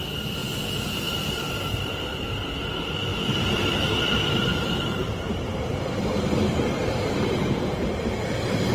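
Greater Anglia Class 720 electric multiple unit running along the platform close by: a continuous rumble of wheels on rail, with a steady high-pitched squeal that stops about five seconds in. The rumble grows louder in the second half as the carriages pass right beside.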